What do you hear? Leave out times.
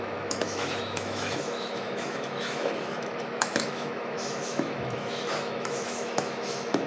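Metal spoon stirring hot milk in a stainless steel saucepan, making irregular small clicks and scrapes against the pan, over a faint steady hum.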